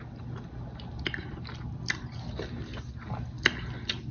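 A person chewing a mouthful of chitterlings, quietly, with a few sharp clicks scattered through, the loudest a little under three and a half seconds in, over a low steady hum.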